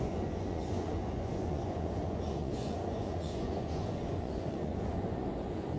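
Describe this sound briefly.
Bombardier R142 New York City Subway train running steadily, with the continuous noise of its wheels on the rails.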